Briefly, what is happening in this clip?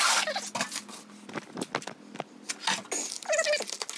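Clear plastic wrap rustling and crinkling as it is handled on an induction heater unit.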